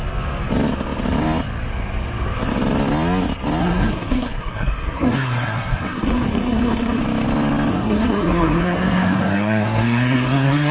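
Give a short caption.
2020 Yamaha YZ125's single-cylinder two-stroke engine revving up and down while being ridden, with several quick rises and falls in pitch.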